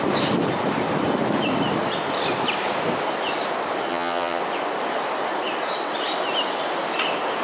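Outdoor ambience: a steady high-pitched insect drone and short, scattered bird chirps over an even background hiss.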